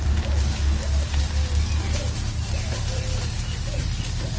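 Crackling and sizzling from hot charcoal and chicken pieces on a wire grill as mustard oil is brushed on and drips onto the coals. A low rumble runs underneath, heaviest in the first two seconds.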